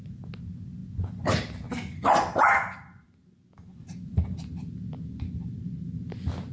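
Havanese puppy barking: a softer bark, then two loud barks in quick succession about two and a half seconds in.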